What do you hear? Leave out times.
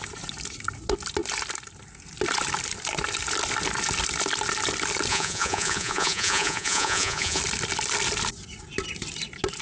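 Dry dirt crumbled by hand, small lumps and grains crunching and falling into a bucket of water in a constant crackling, splashing stream.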